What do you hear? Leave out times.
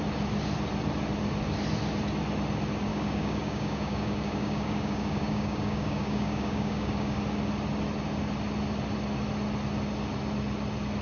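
Heavy diesel engine running steadily at a constant speed.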